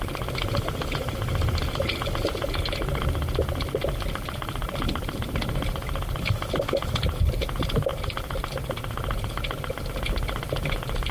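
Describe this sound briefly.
Underwater ambience picked up by a submerged camera: a dense, continuous crackle of rapid clicks.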